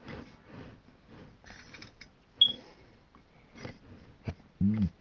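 Metal can badges being picked up and set down on a cloth playmat: soft taps and rustles, with one sharp metallic click a little over halfway through. Just before the end comes a short low-pitched sound that rises and falls.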